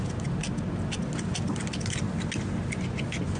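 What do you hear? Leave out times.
Oyster knife scraping and clicking against the shell of a raw oyster as it cuts the adductor muscle free from the top shell.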